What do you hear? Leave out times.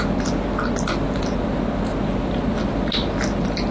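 Ragdoll cat eating wet cat food from a small glass bowl: irregular wet chewing clicks and smacks.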